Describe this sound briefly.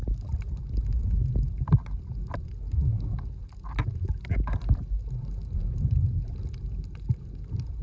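Underwater water movement heard through a submerged camera.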